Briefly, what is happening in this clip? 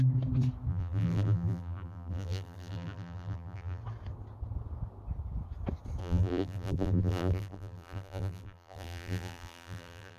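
Liquid poured from plastic jugs into a plastic spray bottle and a small measuring cup, with the jugs and bottles knocked and set down on the wooden floor in scattered knocks.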